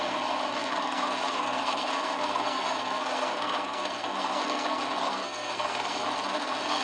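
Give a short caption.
Floor-standing drill press running steadily, its bit cutting into a lubricated steel workpiece held in a vise. A steady motor hum sounds together with the noise of the cut.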